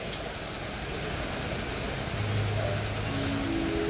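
Low rumbling background noise at an open-air gathering, with a steady low hum coming in past the halfway point and a few higher held tones near the end.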